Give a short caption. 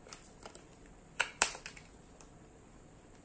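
Plastic Kinder Joy egg packaging handled and opened by hand: irregular sharp clicks and crackles of the plastic shell, the peeled foil seal and the toy capsule, coming in scattered bursts with quieter handling between.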